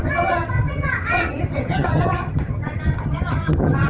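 Voices of people talking, with no words close enough to be transcribed. Near the end a loud rushing noise sets in.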